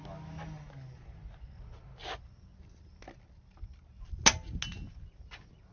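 A single sharp shot from an air rifle firing a pellet, about four and a half seconds in, with a fainter click a couple of seconds before it.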